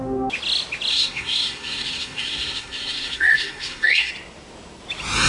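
Northern bobwhite whistling its rising 'bob-white' call once, about three and a half seconds in, over a run of high chirps about three a second. Near the end a whooshing transition effect sweeps in.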